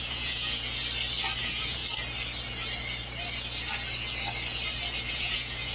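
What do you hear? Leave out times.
Caramelized onions sizzling in a frying pan with a little meat broth, their colour cooking out into a brown sauce, while a wooden spoon stirs them. There are a few sharp taps of the spoon against the pan.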